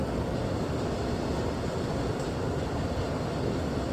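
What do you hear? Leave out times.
Steady low rumble and hiss inside an LNG carrier's wheelhouse while the ship steams through a Force 9 gale.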